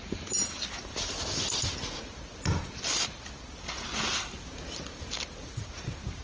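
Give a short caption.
Scattered light metallic clicks and clinks of a long-stemmed Allen wrench turning small screws out of a steel transmission gear.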